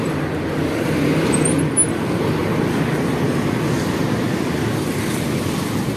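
Road traffic: the steady rumble of motorbike and car engines and tyres going past on a busy street, with one brief knock about two seconds in.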